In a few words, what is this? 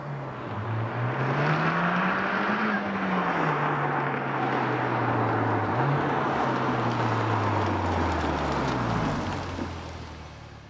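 car exhaust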